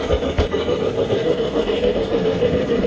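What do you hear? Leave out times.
LGB IVK 145 model narrow-gauge steam locomotive running with its train, its mfx sound decoder giving a continuous rasping steam sound over the rolling noise of the wheels on the track.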